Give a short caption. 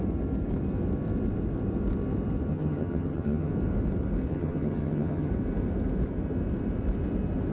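Airbus A320 engine and airflow noise heard inside the cabin.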